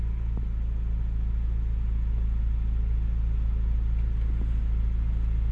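Ford Bronco engine idling steadily, heard from inside the cabin.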